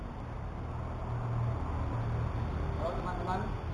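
Steady low rumble of vehicle noise, with a man's voice starting briefly near the end.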